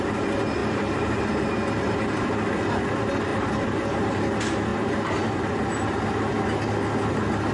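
Carrot washing and peeling machine running, its roller brushes turning a load of carrots: a steady mechanical noise with a low hum. A single sharp click about four and a half seconds in.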